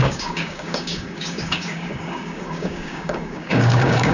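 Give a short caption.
Electric sewing machine stitching quilt squares fed through one after another.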